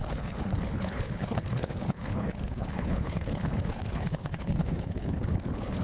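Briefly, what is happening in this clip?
Steady wind noise rushing and buffeting the microphone of a camera on a moving bicycle, with no clear breaks.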